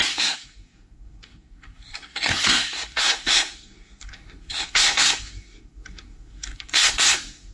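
Cordless impact driver rattling in four short bursts as it cracks loose the connecting-rod cap bolts on a 6.0 L LQ4 V8, so the rod cap can come off to read the Plastigauge.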